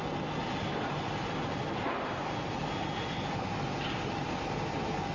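Steady loud rushing noise with a faint high steady tone running through it, and a short louder swish about two seconds in.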